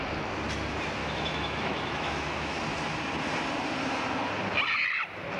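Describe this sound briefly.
Steady outdoor hiss of street ambience on a home video camera's microphone.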